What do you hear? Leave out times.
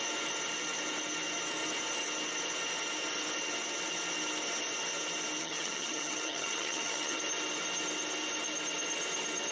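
Metal lathe running while its tool takes a cut along a metal bar under a copy attachment: a steady machine sound with a high, even whine.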